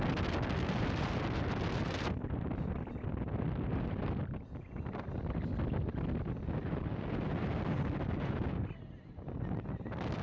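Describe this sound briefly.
Wind rushing past the microphone at an open car window, over the road noise of the moving car.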